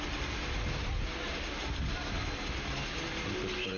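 Steady background rumble and hiss with no distinct event, under a screen-recorded narration.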